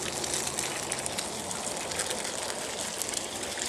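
Eggs, bacon and vegetable hash sizzling steadily in oil on a hot Blackstone flat-top griddle. A short sharp knock comes near the end.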